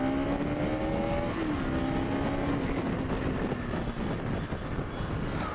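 Bajaj Pulsar NS200 single-cylinder engine heard from the saddle while riding. It holds steady revs, then eases off about one and a half seconds in, its pitch dropping over the next few seconds, under heavy wind and road noise.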